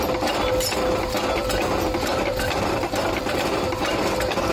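Powered metalworking machine running with a steady hum, over a busy, irregular clatter of metallic clicks and clinks as a steel hook piece is worked in its die.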